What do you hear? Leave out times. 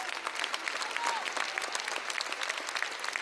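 Audience applauding.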